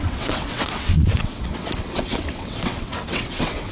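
Footsteps on grass, with one dull thump about a second in.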